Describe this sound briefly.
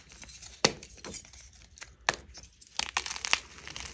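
Soft blocks of dyed gym chalk squeezed and broken by hand, crunching and crumbling into loose powdered chalk, with a few sharper snaps as pieces break off.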